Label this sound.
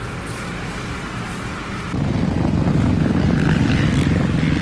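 dirt bike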